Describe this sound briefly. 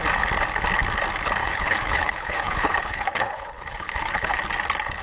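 Mountain bike riding along a dirt trail: knobby tyres rolling and the bike rattling over the rough ground, a steady loud noise that eases briefly a few times.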